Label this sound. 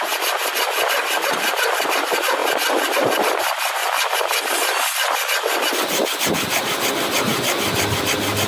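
hand saw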